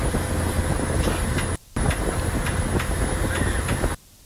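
Steady rumbling noise of a speeding motorboat, its engine mixed with wind buffeting the phone's microphone, cutting out abruptly twice for a moment.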